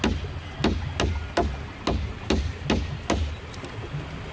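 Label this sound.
knocks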